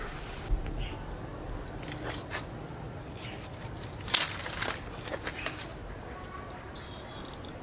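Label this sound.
insect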